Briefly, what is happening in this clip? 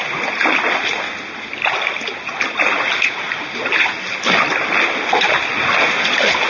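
Sea kayak paddle strokes splashing and dripping, one after another, with water sloshing around the moving hull.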